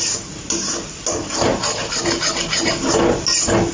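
Spatula stirring and scraping frying egg, onion and tomato around an aluminium kadai, with about five sharp knocks of the spatula against the pan. A light sizzle runs underneath.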